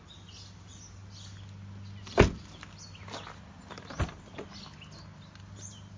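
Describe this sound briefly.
Small birds chirping, with a low steady hum underneath. A few sharp knocks from the car's doors being handled.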